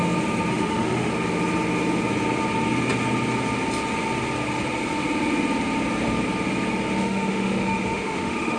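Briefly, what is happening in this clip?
Bank of electric motors on a fiber cement board processing machine running, with a steady whine.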